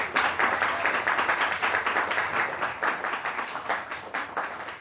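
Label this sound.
audience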